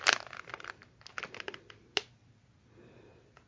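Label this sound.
plastic bag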